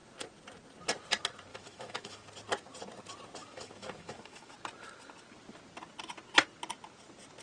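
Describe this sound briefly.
Small metal hardware being fitted and tightened onto a radio panel with hand tools on a workbench.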